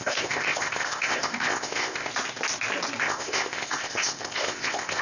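Clapping from a room of children: dense, irregular hand claps.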